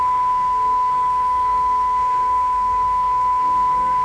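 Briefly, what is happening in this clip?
Steady test tone from the Connex 3300FHP 10-meter radio's speaker as it receives a tone-modulated signal from a signal generator during a receive check.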